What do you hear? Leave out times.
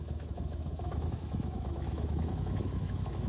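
Boat motor idling with a steady low rumble, with wind on the microphone. A wire crab trap is hauled aboard and shaken, rattling now and then.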